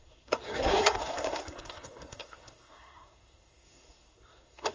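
Hayterette lawnmower's petrol engine being pull-started. About half a second in, a cord pull spins the engine over with a whirring rattle that dies away over a couple of seconds without the engine catching. A second pull starts near the end.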